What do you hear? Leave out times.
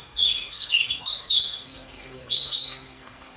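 Several small songbirds singing and calling at once: overlapping bouts of quick chirps and trilled phrases, with short pauses between bouts.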